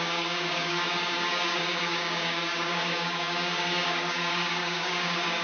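Quadrotor's electric motors and propellers buzzing steadily in flight: a level hum of several tones over a hiss of moving air.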